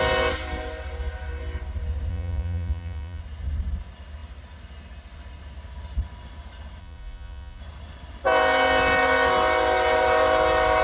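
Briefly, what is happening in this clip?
Locomotive air horn of an approaching CSX freight train sounding two long blasts, each a chord of several tones.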